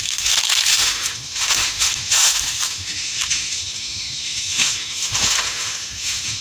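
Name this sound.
footsteps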